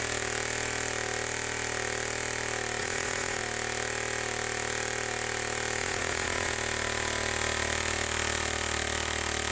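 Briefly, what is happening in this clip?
3D-printed compressed-air piston engine running fast on compressor air, a steady pitched machine sound with air hissing from a leaking connector.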